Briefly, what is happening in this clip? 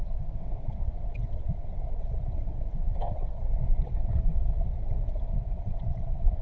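Muffled underwater rumble of water moving around a GoPro's waterproof housing, with a steady droning hum underneath and a couple of faint clicks.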